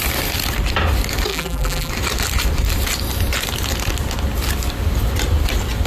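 Thin clear plastic packaging bag crinkling in the hands as it is opened, with scattered sharp crackles.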